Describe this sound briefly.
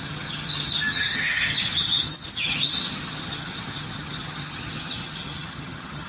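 Birds chirping in scattered short phrases over a steady faint background hiss.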